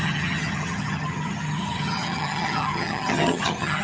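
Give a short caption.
JCB backhoe loader's diesel engine running under load, rising and falling in level as the machine drives and pushes soil with its front bucket.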